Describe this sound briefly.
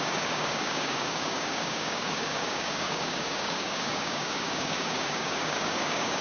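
Creek water rushing over rock ledges in small whitewater cascades: a steady, even rush.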